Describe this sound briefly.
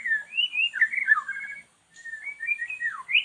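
A songbird singing rapid, varied whistled phrases in short bursts, with brief pauses between them.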